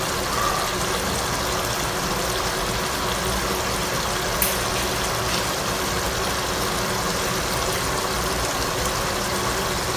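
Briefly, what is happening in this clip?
Dark bistek sauce simmering in a large aluminium pot, a steady bubbling hiss.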